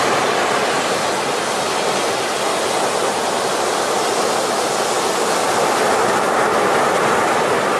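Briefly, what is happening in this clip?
Ocean surf: waves breaking and washing onto the shore in a continuous rush that swells and ebbs.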